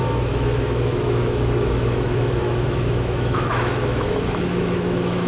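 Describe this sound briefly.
Steady low hum of commercial kitchen machinery.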